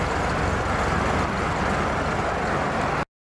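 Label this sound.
car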